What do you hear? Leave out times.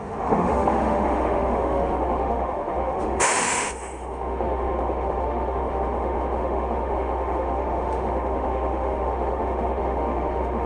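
Diesel truck engine pulling the truck to a stop under its Jake brake (engine compression brake).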